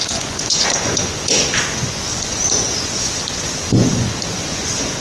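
Small clicks and handling noises of a 9-volt battery snap connector being pressed onto a battery and its wires being handled, with a sharp click about one and a half seconds in and a duller knock about four seconds in.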